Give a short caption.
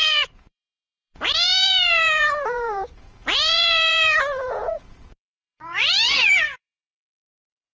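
Domestic cats yowling and caterwauling in a fight.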